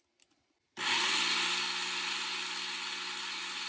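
Electric blender motor driving a stack of 3D-printed plastic planetary gearbox stages, switched on about a second in, spinning up quickly and then running steadily.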